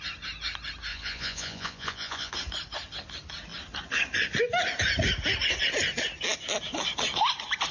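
A man laughing hard in quick repeated breathy pulses, louder from about halfway through.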